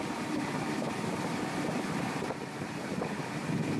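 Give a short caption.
Yamaha outboard motor running at speed under load while towing a skier, with wind buffeting the microphone and water rushing in the wake.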